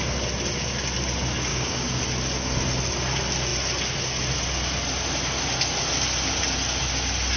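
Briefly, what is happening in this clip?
Heavy rain falling on wet paving and a street, a steady hiss.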